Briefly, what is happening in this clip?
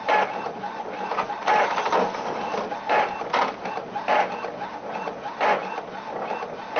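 Epson Stylus Photo PX650 inkjet printer working through its mechanism.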